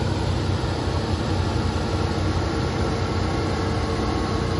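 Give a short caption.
Hitachi Zaxis excavator's diesel engine running steadily.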